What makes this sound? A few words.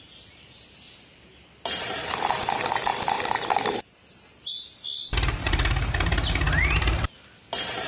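toy concrete mixer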